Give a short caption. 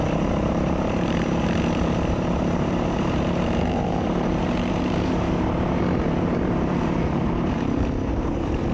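Dirt bike engines running at speed, the engine note rising and falling with throttle and gear changes, over steady wind and road noise.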